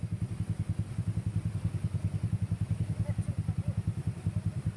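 Small motorcycle engine idling close by: a steady, even putter of about eight beats a second that neither rises nor falls.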